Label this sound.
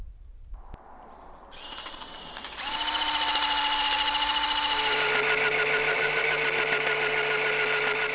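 water gun motor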